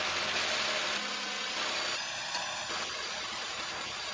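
Nissan Pathfinder engine running at a fast idle just after starting, its level easing down over the seconds. A single sharp thump near the end.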